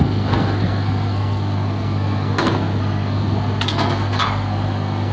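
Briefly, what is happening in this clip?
Steady low hum from a 100 W CO2 laser cutting machine, with a few brief scrapes and clacks as cut acrylic pieces are handled on its slatted table.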